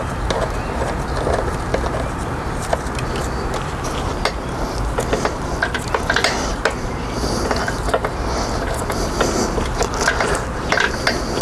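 Metal clicks and rattles of a motorcycle drive chain being handled and worked with a chain breaker tool. The clicks grow more frequent in the second half, over a steady low background rumble.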